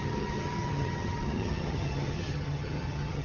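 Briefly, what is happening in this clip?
MB-trac 1300 tractor's six-cylinder turbo diesel running under way, heard from inside the cab: a steady deep running note with a whine over it that drifts slightly up and down in pitch.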